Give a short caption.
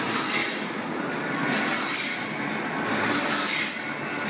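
Automatic band saw blade tooth grinder, its abrasive wheel grinding the steel teeth of a wide band saw blade.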